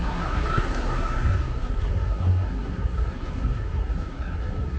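City street traffic: a steady low rumble, with a faint wavering whine that rises and falls slightly from about half a second in to about three seconds in.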